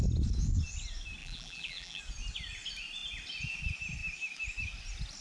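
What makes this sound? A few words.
birds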